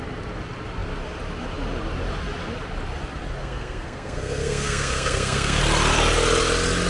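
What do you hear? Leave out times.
A motor vehicle drives past close by.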